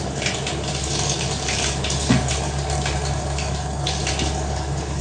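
Steady background hiss and low hum, with a few faint short strokes of a marker writing on a whiteboard.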